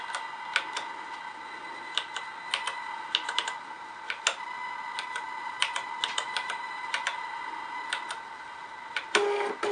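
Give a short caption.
Keys of a small price-label keypad clicking in an irregular run as numbers are typed in, over a faint steady hum.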